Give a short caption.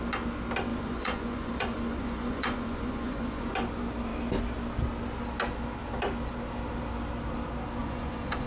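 Small electric motor of a scratch-built scale dump trailer's bed lift running with a steady hum, with irregular sharp clicks and ticks throughout.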